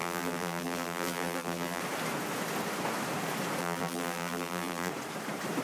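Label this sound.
hailstorm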